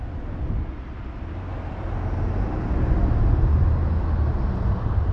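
Car driving, heard from a camera on the outside of the car: road and tyre noise with wind buffeting the microphone. It eases about half a second in, while the car slows into a roundabout, and builds again as it speeds up.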